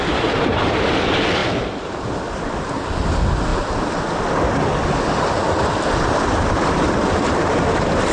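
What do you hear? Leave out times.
Sea waves washing and foaming against shoreline rocks, surging and easing several times, with wind buffeting the microphone.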